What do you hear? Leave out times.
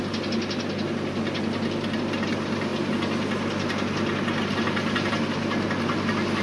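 Fendt 415 Vario tractor's four-cylinder diesel engine running steadily under load while towing a Krone Comprima V 150 XC round baler that is picking up and baling cut lucerne. It grows steadily louder as the rig approaches.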